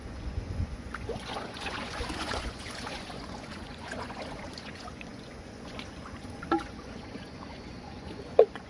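Clay pots dipped into a shallow stream to fill, water splashing and gurgling around them, with two short sharp gurgles in the second half.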